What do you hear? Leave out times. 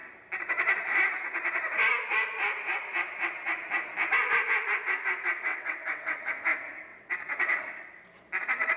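Competition duck call, custom made by JJ Lares, blown in a realism routine.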